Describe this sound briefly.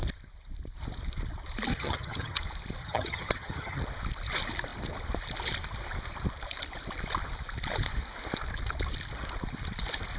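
Wind rumbling on the microphone over water splashing and lapping around a sea kayak as it is paddled through small choppy waves.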